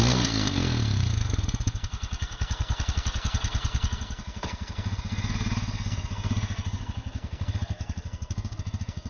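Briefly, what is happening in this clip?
Royal Enfield Scram 411's single-cylinder engine idling steadily.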